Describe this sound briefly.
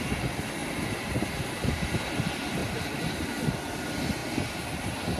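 Steady whine of a parked jet airliner, with thin high tones over a rushing noise and an uneven low rumble.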